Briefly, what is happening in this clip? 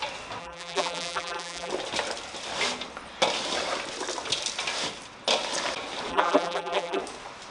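Kitchen handling noises: clinks and taps of a metal spice shaker and dishes around a large steel bowl.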